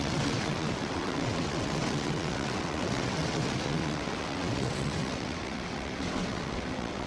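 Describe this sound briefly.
Passenger coaches of a locomotive-hauled through train rolling past on the rails, a steady rumble of wheels and track noise that carries on as the train draws away.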